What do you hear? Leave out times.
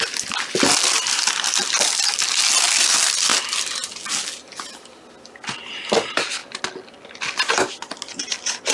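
Plastic wrapping being torn and crinkled as a trading-card hobby box is opened, in irregular bursts of tearing and crinkling.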